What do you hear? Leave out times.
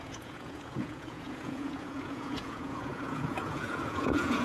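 Cars driving past on a rain-wet street, their tyres hissing on the wet road.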